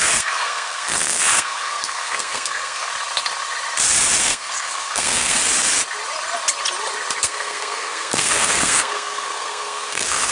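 MIG welder arc crackling as short welds are laid on steel, in about six bursts of half a second to a second each, with a steady hiss between them.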